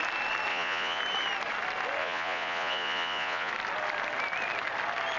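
Steady applause from a large golf gallery, with a few faint voices in the crowd.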